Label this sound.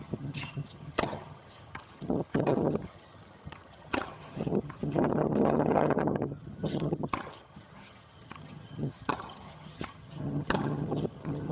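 tennis ball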